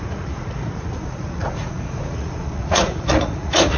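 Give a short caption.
Metal clicks and knocks from a travel trailer's folding metal entry steps as their adjustable legs are repositioned: scattered sharp knocks coming in short clusters.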